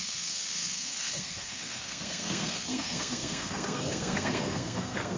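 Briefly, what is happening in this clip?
Steam hissing loudly from an LB&SCR A1X Terrier tank engine's open cylinder drain cocks as it moves slowly past.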